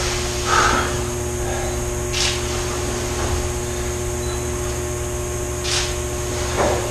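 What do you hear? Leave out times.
Steady electrical hum, with a few faint knocks scattered through it.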